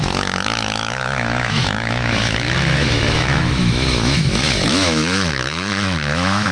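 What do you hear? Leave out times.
Motocross bike engines revving as two bikes ride past one after the other on a sandy track.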